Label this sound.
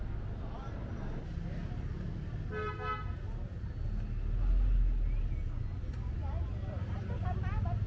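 traffic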